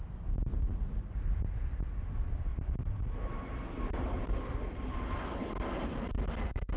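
Jet engines of an Airbus A350, Rolls-Royce Trent XWBs, running over a heavy low rumble. The engine noise swells about halfway through, with a steady whine riding on top.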